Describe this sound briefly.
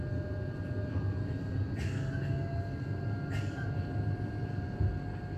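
Electric tram running on street track: a steady low rumble of wheels on rail under the whine of the traction motors. The whine rises a little, holds.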